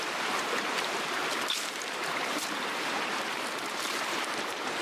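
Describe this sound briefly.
Water poured from a metal pan splashing onto gravel and campfire ashes, dousing the fire, over the steady rush of a mountain stream.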